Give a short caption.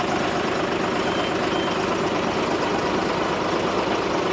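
Narrow-gauge train running past, its coaches rumbling over the track.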